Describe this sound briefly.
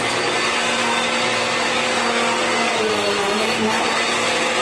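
Bissell PowerForce Helix bagless upright vacuum cleaner, the 10-amp motor version, running steadily while vacuuming carpet, a constant motor hum with a steady whine.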